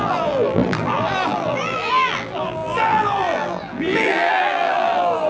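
Wrestling crowd yelling and cheering, many voices shouting over one another, with a single sharp smack about half a second in.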